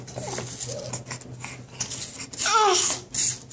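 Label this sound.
baby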